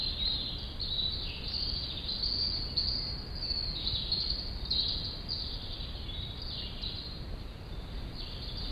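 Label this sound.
animal call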